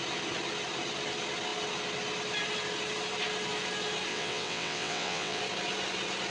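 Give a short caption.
Band sawmill running steadily as it saws mahogany logs, a constant machine hum under the blade's cutting noise.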